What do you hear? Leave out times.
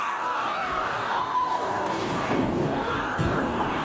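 Pro wrestlers' bodies thudding onto the ring canvas a few times, under a continuous mix of shouting and yelling voices from the crowd and ringside.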